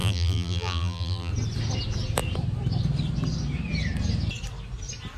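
Small birds chirping and twittering in the background, over a low steady rumble that drops away about four and a half seconds in, with a few sharp clicks.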